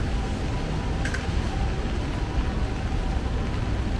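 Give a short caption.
Steady city street noise.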